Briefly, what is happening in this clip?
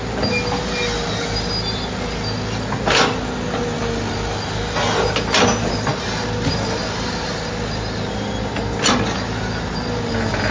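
Tracked excavator's diesel engine running steadily with a held whine as its bucket mixes mortar in a steel box, with five sharp knocks of the bucket against the box spread through the stretch.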